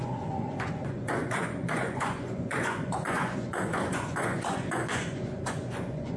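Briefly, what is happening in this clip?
Table tennis rally: the ball clicking back and forth between rubber-faced paddles and the tabletop in quick, irregular runs of sharp ticks, with brief breaks between points.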